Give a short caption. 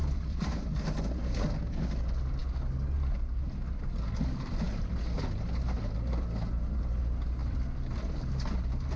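Suzuki Jimny 4x4 driving on a rough track: a steady low engine drone with frequent knocks and rattles throughout.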